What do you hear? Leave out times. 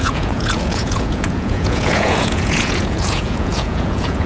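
Loud, wet crunching bites into a raw head of lettuce.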